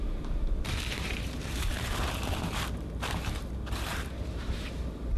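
Plastic cling film crinkling and crackling as it is pulled out and stretched tight over a baking pan, starting about a second in, in a run of sharp crackles.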